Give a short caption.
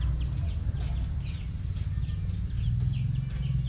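Young chickens peeping and clucking as they forage, with many short high peeps throughout.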